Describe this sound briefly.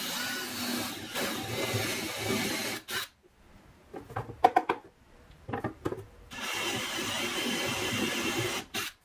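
Cordless DeWalt drill with a step bit boring a hole through a wooden plate.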